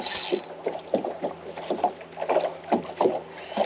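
Choppy water slapping and lapping against the hull of a small skiff in irregular knocks, with one brief high hiss near the start.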